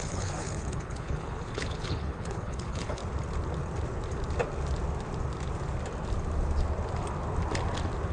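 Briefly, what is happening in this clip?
Wind buffeting a GoPro's microphone on a moving bicycle, heard as a steady low rumble, with a few faint ticks.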